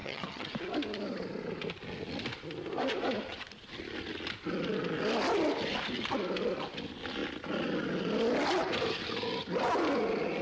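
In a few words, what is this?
dog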